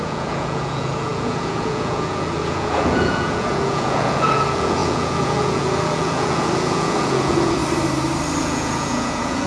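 R68 subway train pulling into an underground station, its wheels and running gear rumbling steadily on the rails. Over the last few seconds a whine falls in pitch as the train slows alongside the platform.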